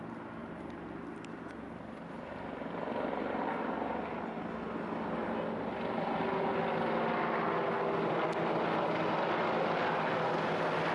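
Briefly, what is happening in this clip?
Two AH-64 Apache Longbow attack helicopters passing low overhead, the rotor blade chop and the whine of their twin turboshaft engines loud together.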